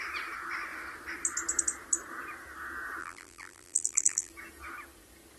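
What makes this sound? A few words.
crow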